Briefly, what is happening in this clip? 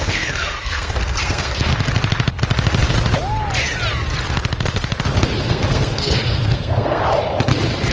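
Noisecore played by a guitar, drums and vocal trio: a continuous, dense wall of distorted guitar noise over rapid-fire drumming, with a few falling squeals.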